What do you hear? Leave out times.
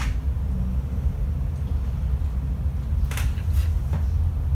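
A few brief soft swishes of fingertips rubbing powder eyeshadow onto the skin of the arm.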